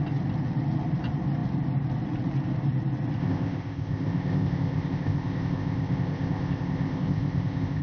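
Traeger pellet grill running with its lid open, a steady low drone from its fan, with a faint tap of a fork on the grate about a second in.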